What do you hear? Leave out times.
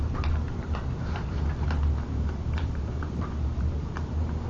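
A sheet of origami paper being folded and creased by hand: irregular small crackles and taps from the paper, over a steady low hum.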